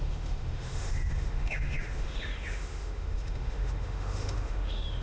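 Birds calling outdoors: a quick run of short falling chirps about one and a half seconds in and a couple more near the end, over a steady low background rumble.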